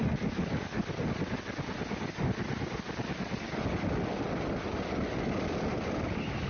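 Mascletà firecrackers going off in a dense, rapid-fire barrage of bangs. In the second half the bangs run together into an almost continuous din.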